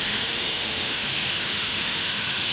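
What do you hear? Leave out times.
Steady, dense chatter of a large flock of roosting birds in roadside trees, with passing vehicle engines underneath.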